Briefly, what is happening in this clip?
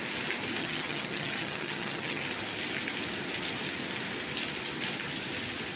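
Steady rain falling, a continuous even hiss with no separate drops standing out.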